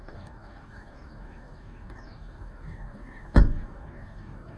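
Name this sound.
handling noise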